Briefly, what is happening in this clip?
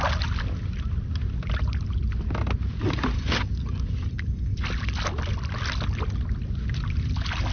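Water splashing and sloshing in several short bursts as a hooked fish thrashes at the surface beside an inflatable boat and is scooped into a landing net, over a steady low rumble.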